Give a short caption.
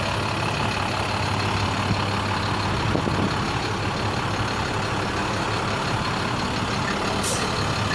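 Heavy truck's diesel engine idling steadily, with a low even hum.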